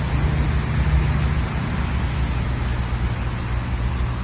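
Steady low rumble with a hiss over it, with no barking or other distinct sound standing out.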